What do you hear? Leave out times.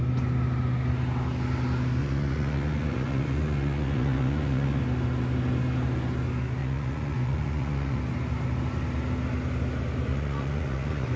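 Steady drone of a King Air F90's twin Pratt & Whitney PT6A turboprops in flight.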